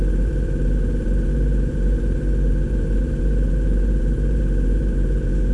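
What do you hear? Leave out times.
A machine running steadily: a constant loud low hum with several steady higher tones over it, and no change in pitch or level.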